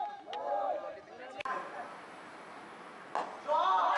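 Voices talking, then steady outdoor background, then a single sharp crack of a cricket bat hitting the ball near the end, quickly followed by players shouting.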